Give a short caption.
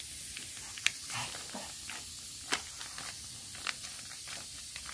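Steady hiss with scattered sharp clicks, a small dog's claws on a polished stone floor.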